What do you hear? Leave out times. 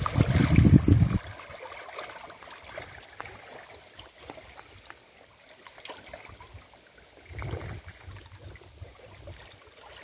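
Small waves lapping and trickling among the stones at a lake's edge.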